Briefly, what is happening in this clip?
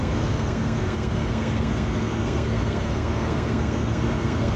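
Steady road and engine noise inside a car's cabin while driving at motorway speed.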